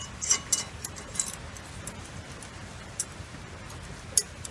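Light metallic clicks and clinks, a scattered handful with a sharper click a little after four seconds, as a steel brake pad clip is handled and fitted into a disc brake caliper bracket.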